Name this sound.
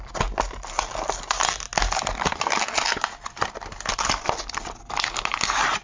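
packaging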